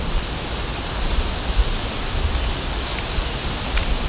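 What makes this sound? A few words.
insect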